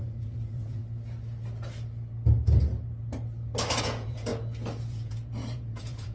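Objects being handled and set down: a knock, then two heavy thumps about two and a half seconds in, followed by a brief scraping noise, over a steady low hum.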